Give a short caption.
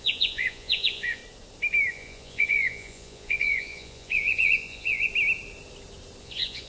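Woodland songbirds singing and calling: many short, high chirps and trills one after another throughout, over a faint steady low hum.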